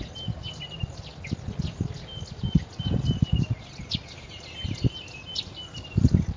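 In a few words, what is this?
bird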